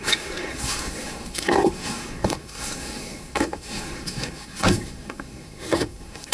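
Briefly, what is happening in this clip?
Split firewood being handled and knocked down onto a stack, with dry bark being torn and rustled into strips for tinder, in a small wooden room. A few sharp wooden knocks stand out.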